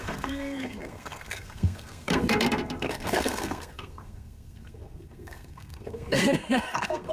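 Water splashing as a hooked largemouth bass thrashes at the side of the boat and is grabbed by hand, with short wordless exclamations. The loudest splashing comes a little after one and a half seconds in.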